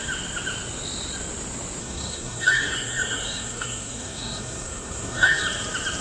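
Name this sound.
toucan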